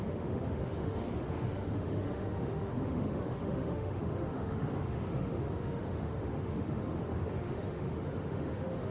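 Long MRT station escalator running, a steady, even mechanical rumble heard while riding it up.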